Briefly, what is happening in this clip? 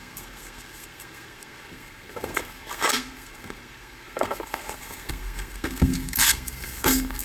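Trading-card pack wrappers being torn open and crinkled, in short bursts with scattered clicks of cards and packaging being handled.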